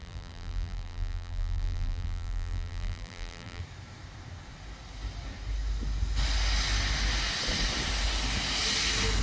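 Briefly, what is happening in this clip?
Two coupled Class 156 diesel multiple units running with a steady low rumble.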